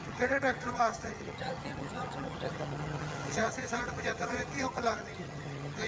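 A man talking, with pauses, over a steady low rumble of road traffic.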